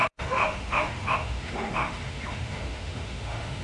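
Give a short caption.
A flock of American flamingos calling.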